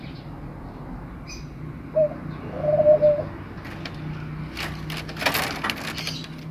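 A bird's low cooing call: a short note, then a longer wavering one. Rustling noise follows, over a faint steady low hum.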